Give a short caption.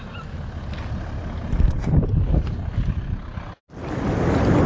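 A four-wheel-drive approaching on a dirt track, its engine and tyres growing louder with a few bumps.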